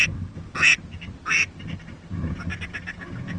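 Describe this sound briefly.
Duck call blown by a hunter.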